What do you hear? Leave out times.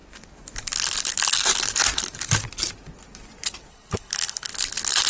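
A Topps Chrome trading-card pack's foil wrapper being torn and crinkled, and cards being handled and slid against each other. The rustling comes in two bursts.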